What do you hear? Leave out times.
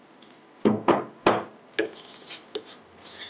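A spoon working in a stainless steel kadai as roasted little millet semolina is added to cooked vegetables.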